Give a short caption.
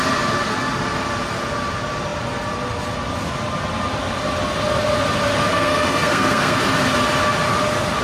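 Italo high-speed electric train moving at the station, its traction equipment whining in several steady tones over a rumble of running noise.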